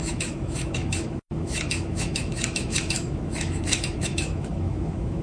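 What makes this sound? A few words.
scissors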